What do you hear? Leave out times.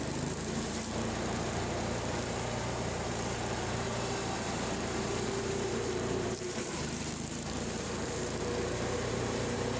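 LASKI F500H stump grinder's engine running steadily.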